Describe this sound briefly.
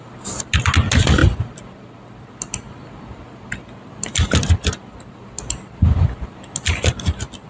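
Computer keyboard typing in several short bursts of key clicks with quiet gaps between.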